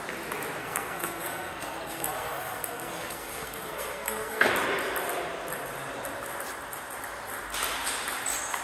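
Table tennis balls clicking off bats and tables in repeated short ticks during rallies, with one louder knock about four and a half seconds in.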